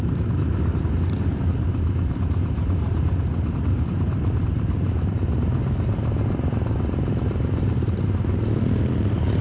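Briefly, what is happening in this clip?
Trail motorcycle riding along with its engine running steadily, a continuous low rumble with no pauses.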